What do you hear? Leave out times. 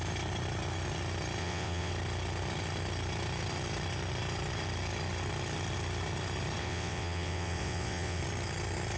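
Compressed-air rock drill (jack hammer) hammering a drill rod steadily into rock, boring a 2-inch blast hole. The noise is loud and unbroken.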